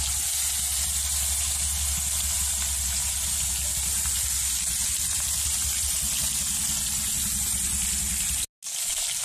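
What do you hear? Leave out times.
Turmeric-and-salt-rubbed pona (carp) fish steaks sizzling in hot refined white oil in a kadai.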